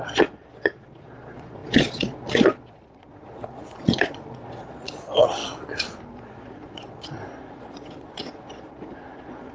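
Electric fat-tire bike jolting over small ditches in grass, making a series of sharp knocks and rattles. The two loudest come about one and a half and two and a half seconds in, with fewer and lighter knocks after that.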